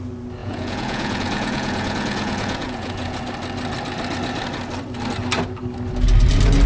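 Industrial sewing machine running at speed, a fast dense rattle of needle stitching through a shoe piece. From about five and a half seconds in, a much louder deep low rumble builds underneath.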